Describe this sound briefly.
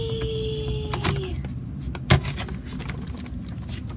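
Clear plastic clamshell container being handled: scattered faint clicks and knocks of the plastic.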